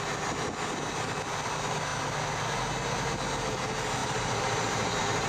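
Steady drone of farm machinery engines working a potato field, with the close engine of the vehicle following the potato harvester and its truck.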